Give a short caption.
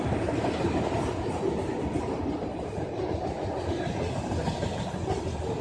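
Freight cars of a passing freight train, covered hoppers and tank cars, with their steel wheels rolling on the rails in a steady loud rumble.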